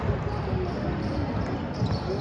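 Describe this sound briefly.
Basketball game sounds in a large echoing gym: a basketball bouncing on the court amid the shouts and chatter of players and spectators.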